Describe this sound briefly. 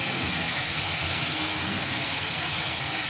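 Hot oil sizzling steadily in a frying pan.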